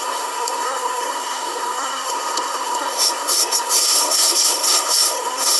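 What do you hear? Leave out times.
Laguna Revo wood lathe running with a steady motor whine while a turning tool cuts a spinning maple pawn blank.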